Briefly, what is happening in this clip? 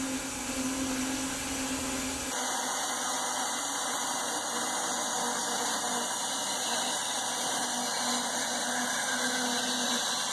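Homemade wide-cut bandsaw mill running under load, its blade sawing steadily through several elm cants laid side by side in a cut about 61 inches wide.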